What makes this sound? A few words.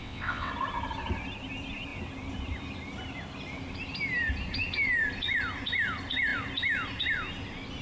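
turkey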